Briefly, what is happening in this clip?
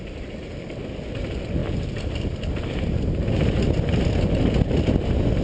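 Wind buffeting a helmet-mounted GoPro's microphone at speed, mixed with the downhill mountain bike's tyres crunching over dirt and rock and the bike rattling, with a few sharp knocks.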